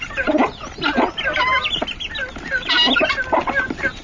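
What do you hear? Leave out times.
Flock of chickens clucking while they peck at scattered corn: many short calls overlapping, with no pause.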